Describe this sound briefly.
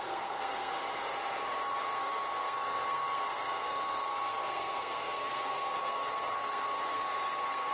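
Handheld hair dryer blowing steadily with a constant whine, aimed at window film to soften its adhesive so it peels off the glass.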